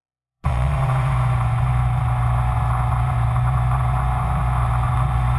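Motors and propellers of a radio-controlled camera copter, heard through its onboard camera: a steady buzzing hum with a whine above it. It starts suddenly just under a second in and cuts off abruptly near the end.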